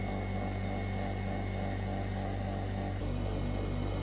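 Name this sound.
air blower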